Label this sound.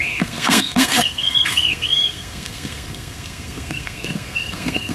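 hammer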